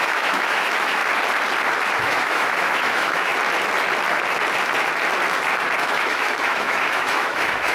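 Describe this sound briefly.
Audience applause.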